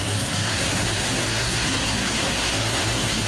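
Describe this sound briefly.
Turboprop airliner engines running steadily on the ground: a loud, even propeller drone with hiss above it, holding without a clear rise or fall.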